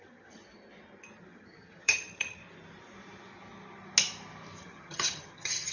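Sharp clinks of a kitchen utensil against a mixing bowl, four of them a second or two apart, with a short scraping rush near the end as dry ingredients go into the bowl.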